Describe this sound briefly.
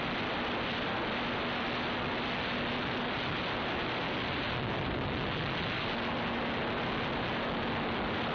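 Loud, steady rush of airflow and electric motor and propeller noise from an E-flite Funtana 300 foam RC plane in flight, picked up by a small camera mounted on its fuselage. A faint low steady hum under the noise drops out and returns several times.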